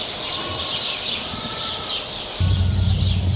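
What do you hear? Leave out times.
Sheep bleating.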